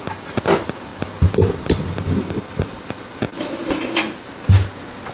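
Kitchen clean-up: a handful of separate knocks and light clatters of utensils and dishes being handled, with a short rustle about three and a half seconds in.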